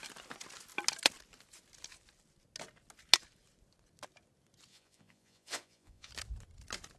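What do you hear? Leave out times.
Dry twigs snapping and rustling as they are broken and fed onto a small fire: irregular sharp cracks throughout.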